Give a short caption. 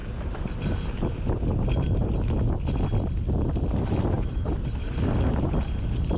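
Gravel bike rolling fast down a rocky dirt singletrack: tyres crunching over dirt and stones, with a continuous rattle and clatter of knocks from the bike jolting over the rough ground.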